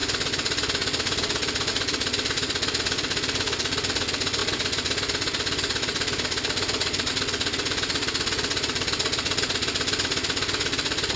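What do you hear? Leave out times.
Stuart 4A steam engine running steadily under load, its exhaust steam hissing out in a rapid, even chuff as it drives a generator.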